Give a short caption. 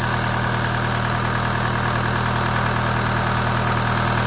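Volkswagen Amarok's 2-litre four-cylinder turbo diesel idling steadily just after start-up, heard close in the open engine bay.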